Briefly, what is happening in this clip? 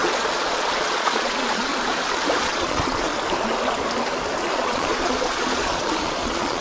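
A small, shallow, rocky stream running over stones, heard close up as a steady rush and babble of water.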